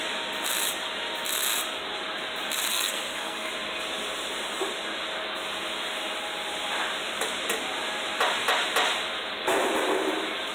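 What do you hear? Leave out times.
Electric arc welding on sheet steel.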